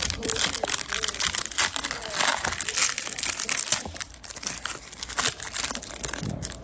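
Foil wrapper of a Panini Prizm trading-card pack being torn open and crinkled by hand: a dense run of sharp crackles and rips.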